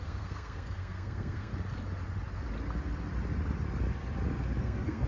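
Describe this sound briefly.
Outboard motor of a launch running steadily at cruising speed, with water wash and wind on the microphone; the engine note shifts a couple of times.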